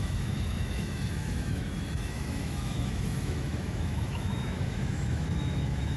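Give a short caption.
Small remote-control C186 Pro helicopter in flight: a steady whir of its electric motor and rotors, with a thin whine that drifts slightly up and down in pitch over a low rush of air.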